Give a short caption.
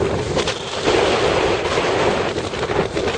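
A small boat under way at sea: wind buffeting the microphone and water rushing and splashing against the hull, over the steady hum of the boat's engine.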